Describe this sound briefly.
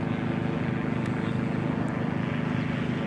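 Side-by-side utility vehicle's engine idling steadily, with a few light crackles early on.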